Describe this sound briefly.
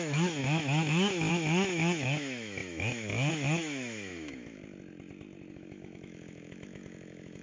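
Husqvarna 572 XP two-stroke chainsaw with a modified muffler cutting through a gum log at full throttle in four long cuts, the revs dropping briefly between them.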